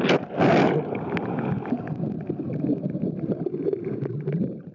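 Underwater water noise: a steady low rushing with scattered ticks, and two loud rushing bursts within the first second. It fades out near the end.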